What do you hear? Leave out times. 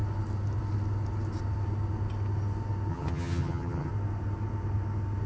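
Steady low hum with a thin high whine over it, running evenly.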